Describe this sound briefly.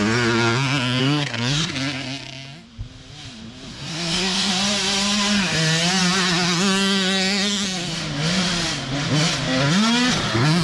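Youth dirt bike engines revving up and down as bikes pass one after another.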